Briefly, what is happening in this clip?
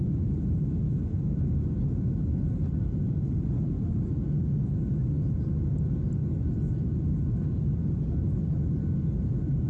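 Steady cabin noise of a Boeing 737-800 climbing after takeoff, heard from a window seat by the wing: a loud, even low rumble of its CFM56-7B turbofan engines and the airflow, with faint steady tones above it.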